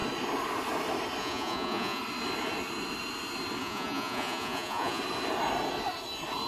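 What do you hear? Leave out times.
eufy HomeVac H11 cordless handheld vacuum cleaner running, a rushing suction noise with a steady high-pitched motor whine. The rush shifts now and then as the nozzle is worked over crumbs on a leather car seat.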